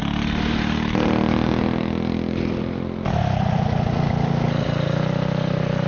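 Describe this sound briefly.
Small single-cylinder go-kart engines running at high revs over rough dirt, the pitch rising and falling with the throttle. The sound changes abruptly several times.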